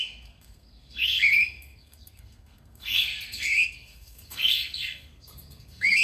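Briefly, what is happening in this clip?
Cockatiel calling.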